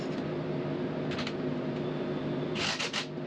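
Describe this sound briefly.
A handheld power tool working on the steel flighting of a combine auger: a couple of short bursts of harsh scraping noise.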